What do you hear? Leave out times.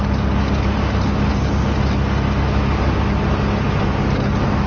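Engines of railroad maintenance-of-way machines running steadily during tie replacement, with a constant drone and a strong hum, overlaid by repeated sharp metallic knocks and clanks from the machines working on the track.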